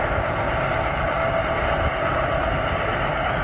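Distant freight train moving away down the line: a steady rumble of wheels on the rails.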